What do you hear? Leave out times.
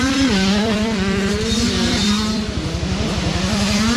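Youth dirt bike engines revving hard, the pitch climbing and dropping again and again as riders accelerate and shift.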